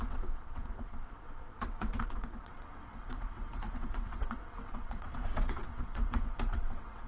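Typing on a computer keyboard: irregular runs of keystrokes with brief pauses.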